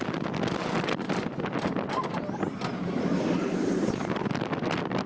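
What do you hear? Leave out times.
Steel rollercoaster train of The Smiler, a Gerstlauer Infinity Coaster, running through its course: a steady rush of wind on the microphone and track noise.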